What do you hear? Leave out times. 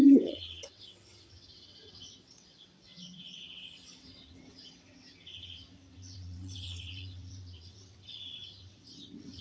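Nestling birds cheeping in many short, high-pitched chirps, the begging calls of chicks gaping to be fed.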